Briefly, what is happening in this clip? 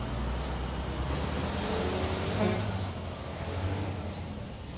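Road traffic.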